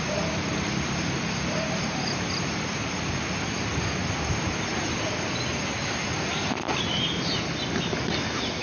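Rural outdoor ambience: a steady drone of insects with faint bird chirps. A short, sharp knock about seven seconds in, with a smaller click just after eight seconds.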